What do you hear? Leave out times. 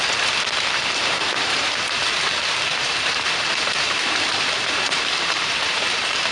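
Steady rain with scattered louder drips.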